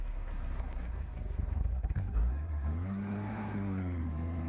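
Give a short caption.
Engine of a small off-road 4x4 revving up and down under load as it climbs out of a muddy stream gully.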